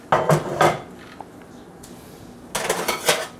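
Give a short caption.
Heavy cast iron Dutch oven lid clanking against the pot and stovetop as it is lifted off and set down: three short bouts of sharp metal knocks.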